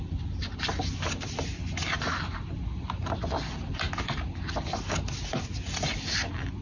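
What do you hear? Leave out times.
Pages of a softcover photo book being turned and smoothed by hand: many short paper rustles and flicks, over a faint steady low hum.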